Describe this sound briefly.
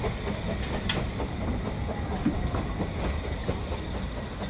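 Penrhyn Quarry Hunslet steam locomotive Blanche pulling narrow-gauge coaches away.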